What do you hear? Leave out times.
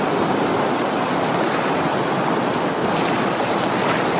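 River water rushing and splashing as an Asian elephant bathes, spraying water over itself, with a few brief sharper splashes. A steady high-pitched hum runs underneath.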